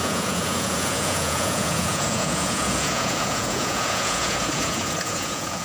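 A small dump truck's diesel engine runs as the truck drives slowly through floodwater on a broken road: a steady, dense noise over a low hum, easing slightly near the end.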